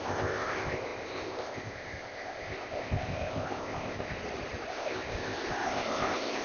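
Small waves breaking and washing up a sandy beach, a steady rush of surf.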